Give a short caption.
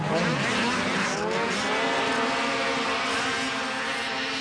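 A pack of racing snowmobiles at full throttle, many engines running together.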